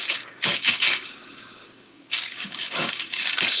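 A few sharp clicks and taps, with faint rustling between them and a brief drop to silence in the middle.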